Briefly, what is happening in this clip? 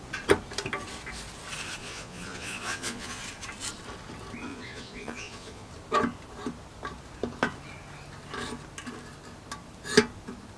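Irregular metal clinks, knocks and scrapes as a 1974 Briggs & Stratton 3 HP engine is handled and turned over by hand.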